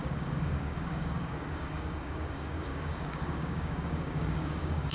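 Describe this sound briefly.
Birds chirping in short, high, repeated chirps over a steady low background hum.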